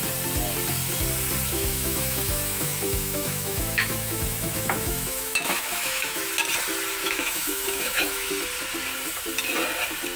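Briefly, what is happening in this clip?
Pork ribs with sliced tomatoes and onions sizzling in a hot nonstick pan, freshly seasoned with fish sauce, as a metal spatula stirs and turns them.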